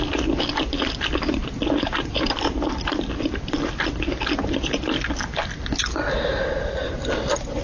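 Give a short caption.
A person chewing and biting enoki mushrooms in spicy chilli sauce, close to the microphone: a steady, dense run of crunches and mouth clicks.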